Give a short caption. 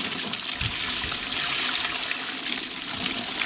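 Liquid pouring or running steadily.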